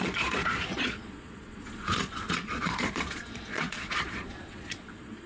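Kitchen knife chopping a crucian carp into chunks on a plastic cutting board: a run of sharp cuts and knocks, a pause about half a second in, then another run.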